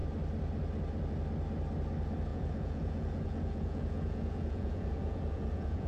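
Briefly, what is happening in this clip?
Diesel-electric locomotive's engine running loudly and steadily with a deep hum.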